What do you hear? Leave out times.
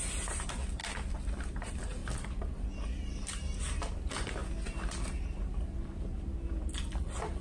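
Close-miked eating sounds.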